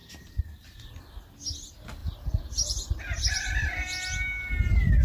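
Small birds chirping now and then, and a rooster crowing for about two seconds from around the middle, the call bending down at its end. A low rumbling noise comes in near the end.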